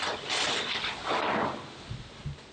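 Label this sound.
footsteps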